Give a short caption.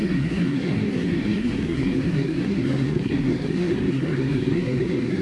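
Cabin noise of a Boeing 787-8 airliner taxiing: a steady hum from the engines at taxi power with several low steady tones.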